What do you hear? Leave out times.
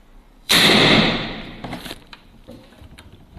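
A PCP air rifle fires a fishing arrow.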